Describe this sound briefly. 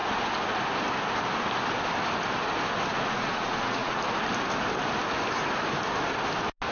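Rain falling: a steady hiss with faint scattered ticks of drops.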